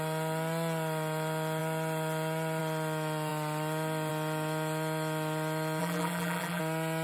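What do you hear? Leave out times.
Husqvarna 395XP two-stroke chainsaw running at full throttle as it rips through a log in an Alaskan chainsaw mill.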